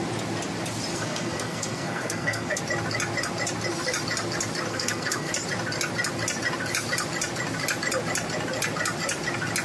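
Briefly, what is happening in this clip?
Sharp-bottom paper bag making machine running at production speed, about 256 bags a minute.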